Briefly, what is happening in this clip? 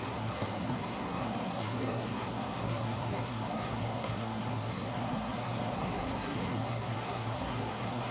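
Dishwasher running: a steady motor hum with water rushing through the pump underneath.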